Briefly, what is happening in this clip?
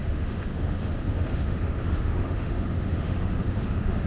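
Outdoor ambience in woodland.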